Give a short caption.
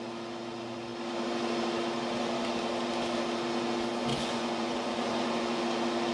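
Wasp-removal vacuum running with a steady hum and rush of suction, sucking German yellowjackets off the exposed nest comb.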